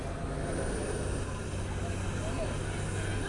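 City street noise: a steady low rumble of traffic with brief snatches of voices passing by.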